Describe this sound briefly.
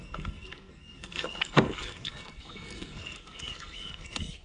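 Water splashing and sloshing in irregular bursts as a hooked goliath grouper thrashes at the surface beside a kayak and is hauled out of the water.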